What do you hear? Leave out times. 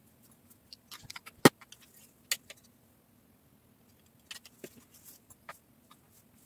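Plastic Lego bricks being handled and pressed together: scattered clicks and clacks.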